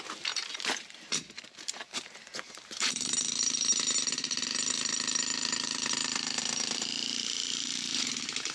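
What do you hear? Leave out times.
Electric demolition breaker hammering through a concrete driveway slab, run in long bursts.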